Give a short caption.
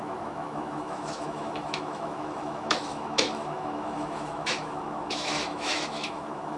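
Hands handling small objects.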